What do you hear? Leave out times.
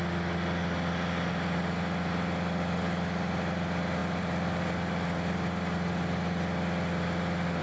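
Piper Warrior's four-cylinder Lycoming engine and propeller running steadily in flight, heard from inside the cabin.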